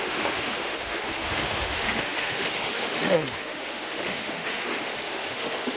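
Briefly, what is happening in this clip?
River water rushing and splashing against a canoe as it tips and capsizes.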